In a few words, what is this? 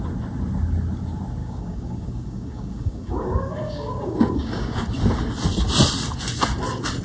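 animal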